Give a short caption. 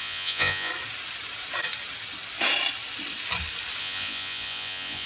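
Boondi (gram-flour batter drops) frying in hot oil in a steel kadai, a steady hiss that has settled down, the sign that the boondi is fried through. A perforated steel ladle clinks and scrapes against the pan and a steel strainer bowl several times as the boondi is scooped out.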